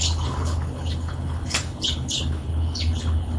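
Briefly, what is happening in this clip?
Small aviary birds, Gouldian finches and rosy Bourke's parrots, chirping: many short, high calls over a steady low hum.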